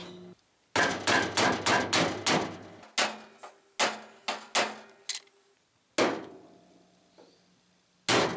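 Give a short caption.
Hammer blows on a wooden stick held against a 1966 Chevy Biscayne's bent grille bars, driving the riveted-in grille straight in place. The strikes come irregularly, some singly and some in quick runs of several. Many of them leave the grille ringing with a short note.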